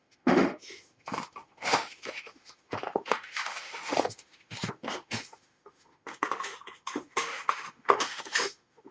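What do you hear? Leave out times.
Foil wrappers of Bowman Chrome baseball card packs crinkling and tearing as the packs are handled and ripped open, in a rapid string of short crackling rustles.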